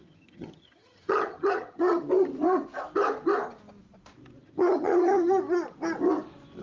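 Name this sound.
dog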